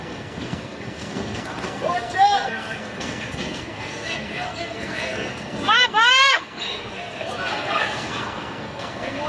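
Ringside fight crowd: a steady hubbub of voices with scattered shouts, and one loud, high yell close to the microphone about five and a half seconds in, lasting under a second.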